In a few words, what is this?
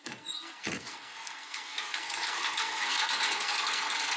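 machine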